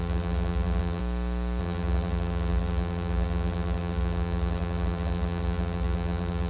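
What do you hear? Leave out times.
Steady electrical mains hum: a low buzz with many overtones that does not change, with no speech audible over it.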